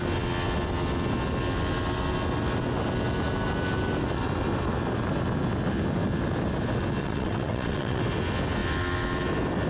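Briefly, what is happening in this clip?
Kawasaki Ninja 400's parallel-twin engine running at high revs under hard acceleration.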